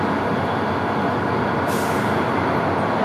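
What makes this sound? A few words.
vehicle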